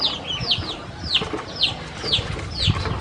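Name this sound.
duckling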